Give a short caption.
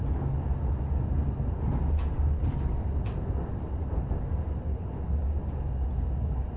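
Hakodate City Tram class 3000 streetcar running, heard from inside the car: a steady low rumble of the wheels on the rails, with the motor's whine rising in pitch a few times and scattered clicks from the track.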